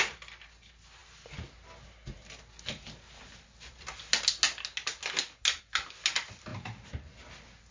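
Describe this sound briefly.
Kitchen handling sounds: scattered clicks and knocks of dishes and utensils in irregular clusters.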